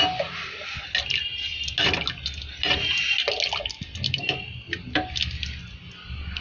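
Metal ladle stirring a thin chickpea curry in a metal pot, with irregular clicks and knocks against the pot's sides and liquid sloshing; a sharper clink about two and a half seconds in.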